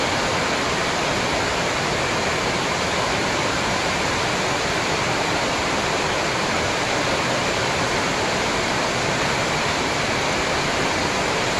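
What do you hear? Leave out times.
A steady, even rushing hiss that does not change, with no distinct shuttle hits or voices standing out.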